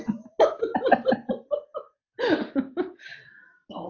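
Women laughing in short, repeated bursts.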